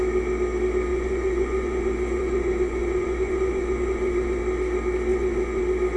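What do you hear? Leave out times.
Steady machine hum made of several fixed tones, unchanging throughout.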